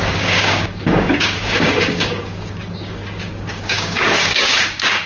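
Wooden kitchen cabinet doors being opened and shut, with a few sharp knocks and clacks, the loudest cluster coming near the end. A steady low hum runs underneath.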